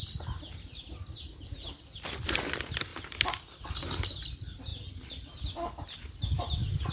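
Hands packing loose soil into a plastic polybag, with scattered rustles and soft knocks, the strongest near the end. Birds chirp and call throughout.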